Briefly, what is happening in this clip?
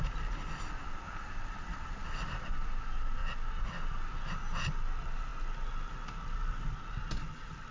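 Mountain coaster cart rolling fast down its steel track: a steady rolling hum with low wind rumble on the microphone, broken by a few sharp clacks.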